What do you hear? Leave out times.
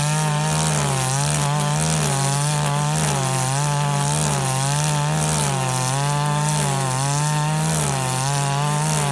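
KAAZ URP260AL 25cc two-stroke brush cutter running at high speed, its pitch wavering up and down as the cutter bites into grass.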